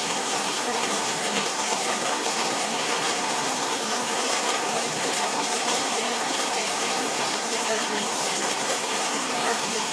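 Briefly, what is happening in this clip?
Heavy rain beating steadily on a zinc sheet roof: a dense, even patter with no let-up.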